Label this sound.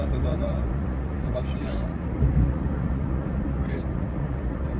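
car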